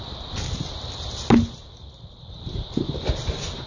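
A single sharp knock about one and a half seconds in, against faint rustling.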